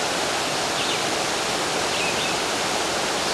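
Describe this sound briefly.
Waterfall rushing steadily.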